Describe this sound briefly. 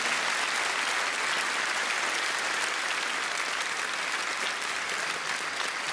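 Large concert audience applauding, the clapping slowly dying down.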